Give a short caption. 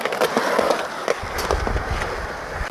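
Skateboard wheels rolling on smooth concrete, broken by sharp wooden clacks of the board popping and landing as flip tricks are done.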